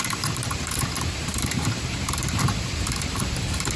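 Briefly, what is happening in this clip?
Ratcheting service-valve wrench clicking as it is cranked round to open the liquid-line service valve on a Bosch heat pump: a run of light, irregular clicks over a low rumble.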